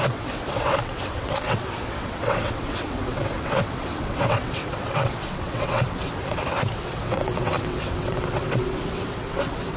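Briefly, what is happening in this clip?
A Survival Lilly APO-1 fixed-blade bushcraft knife shaving curls down a wooden stick to make a feather stick.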